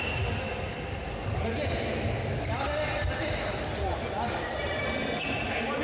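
Indoor badminton play in a large, echoing hall: sharp racket-on-shuttlecock hits and thuds, short squeaks of court shoes (near the start, about three seconds in and near the end), and players' voices calling out.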